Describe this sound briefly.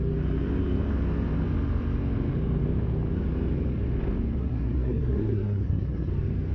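Yamaha Ténéré 700 parallel-twin engine running under load on a dirt climb, its revs rising and falling with the throttle, with a few brief knocks from the bike over the rough track.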